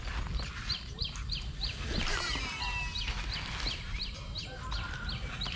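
A bird calling over and over with a short falling note, about three times a second. A single sharp click comes near the end.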